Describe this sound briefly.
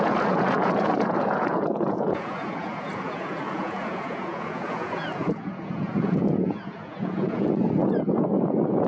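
Wind buffeting the microphone in gusts that rise and fall throughout.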